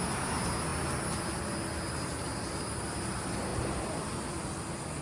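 Steady outdoor rush of wind and distant road traffic, slowly fading.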